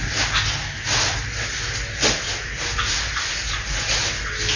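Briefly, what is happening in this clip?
Small kitten chewing food, faint irregular little clicks and smacks.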